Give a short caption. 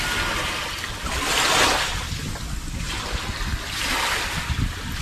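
Wind gusting on the microphone over the wash of surf, rising and falling unevenly.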